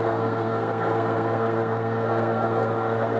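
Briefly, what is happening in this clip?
Sky Arrow light aircraft's engine and pusher propeller running steadily in flight, heard from inside the cockpit as a constant drone.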